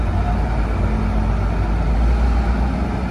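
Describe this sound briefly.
Loaded dump truck driving past close by, its engine running with a steady low rumble.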